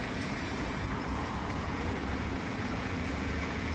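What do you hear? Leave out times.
Steady city street traffic noise: the even rumble and hiss of vehicles on the road, with no one sound standing out.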